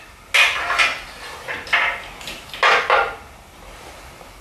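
Wire strippers snapping as insulation is pulled off the ends of the fixture's wires: about half a dozen short, sharp clicks at uneven spacing over the first three seconds, the loudest almost three seconds in.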